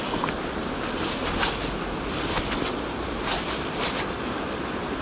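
Shallow river running fast over a stony riffle: a steady rush of water, with a few faint clicks through it.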